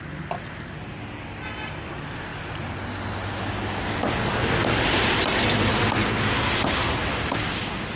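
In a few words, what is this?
chopping blade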